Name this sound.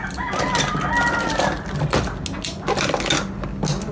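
rooster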